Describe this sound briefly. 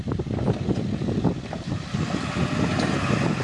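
Wind buffeting the microphone of a handheld device.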